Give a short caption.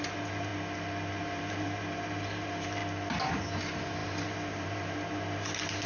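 Kitchen utensil sounds over a steady hum.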